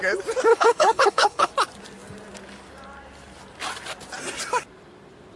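A man's voice in a fast run of loud, strongly pitched syllables for about two seconds, then a shorter burst of voice about three and a half seconds in.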